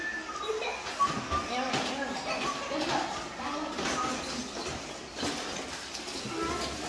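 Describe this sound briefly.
Indistinct background voices at a low level.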